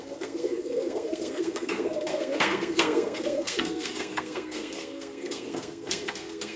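A flock of domestic pigeons cooing together in a continuous, overlapping chorus of low coos, with scattered short clicks and rustles among them.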